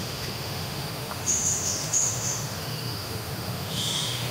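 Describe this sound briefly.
Insects droning steadily in one high tone.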